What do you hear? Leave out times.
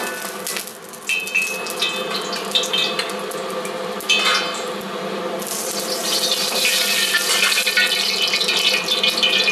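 A wok burner running steadily under a carbon-steel wok of hot oil, with the oil crackling and spitting.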